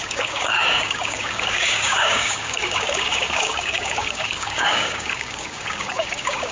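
Fast river current rushing past, with three brief splashes about a half, one and a half and four and a half seconds in, the first the loudest, as a hooked smallmouth bass fights near the surface.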